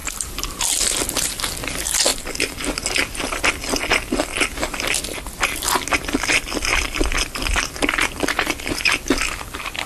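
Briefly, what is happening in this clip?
Close-miked eating of fried chicken coated in corn cheese sauce: a steady stream of crunching bites and chewing.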